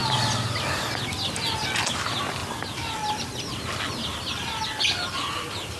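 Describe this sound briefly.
Chickens clucking faintly among many short, high chirps.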